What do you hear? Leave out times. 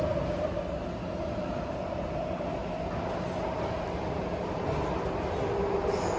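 Taipei Metro C341 metro train heard from inside the car while running.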